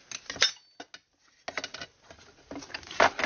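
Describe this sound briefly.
Scattered clicks, knocks and light clatter of wooden nunchaku sticks and their clamping jig being handled as the epoxied sticks are taken out of the clamp.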